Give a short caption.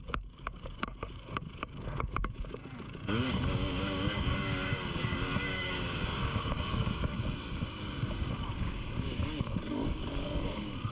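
Off-road dirt bike engine revving up and down over rough sandy trail, with wind and rattle on the camera.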